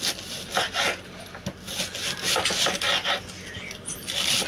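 A sharp knife slicing through a red cabbage on a wooden cutting board: a series of irregular cuts, some louder than others.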